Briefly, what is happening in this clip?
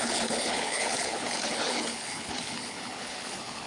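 Downhill mountain bike riding past on a dirt track.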